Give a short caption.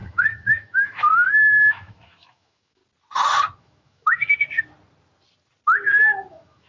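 A man whistling with his hands at his mouth, in short high calls. He gives three quick whistles.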